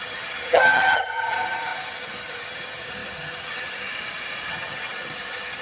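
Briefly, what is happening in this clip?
Steam locomotive No. 70000 Britannia, a BR Standard Class 7 Pacific, standing in steam with a steady hiss of escaping steam.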